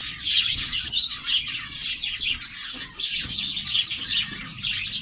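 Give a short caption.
Budgerigars chirping and twittering without a break, a dense, rapid, high-pitched chatter.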